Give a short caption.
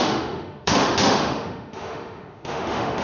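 Pistol fired in quick strings of shots with short pauses between strings. Each report echoes off the walls of an indoor range.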